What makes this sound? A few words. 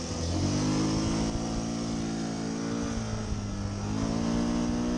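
ATV engine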